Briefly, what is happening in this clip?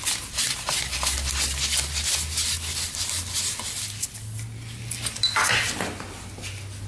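Screwdriver working a small screw out of a metal clamp on a motorcycle frame: repeated small metallic clicks and clinks of tool, screw and clamp.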